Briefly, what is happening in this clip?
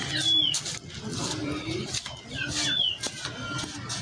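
Outdoor rooftop ambience: birds chirping and short, repeated low cooing calls over a steady low hum of traffic, with a few scattered clicks.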